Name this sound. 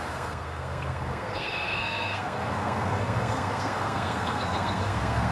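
outdoor ambience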